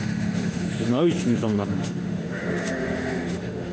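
Fat-tailed sheep bleating in a pen: one long bleat lasting about a second, starting near the middle, over a steady low engine hum.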